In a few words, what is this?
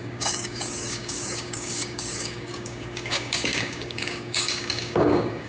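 spray can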